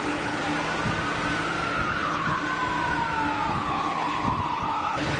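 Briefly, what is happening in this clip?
Two emergency-vehicle sirens wailing at once, their pitches gliding slowly up and down and crossing, over a steady low engine hum.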